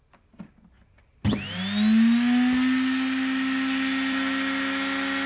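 Washing machine's brushed universal motor, wired straight to the mains with no speed control, switched on after a few faint clicks: it whines up to speed within about half a second, then runs steadily at its highest speed with a loud, high whine.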